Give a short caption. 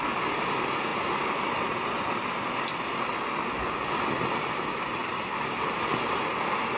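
Kerosene pressure stove burner, pumped up and burning.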